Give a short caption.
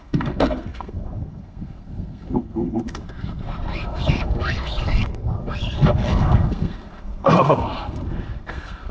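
Wind and water noise on a small fishing boat, a steady low rumble, broken by a few sharp knocks of gear being handled.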